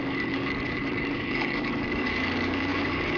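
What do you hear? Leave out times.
Midwest Modified dirt track race car's V8 engine at racing speed, heard loud from inside the cockpit.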